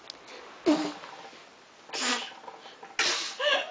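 A child making short, sputtering fart noises with her mouth against her hand, four bursts about a second apart, followed by a brief wavering vocal sound near the end.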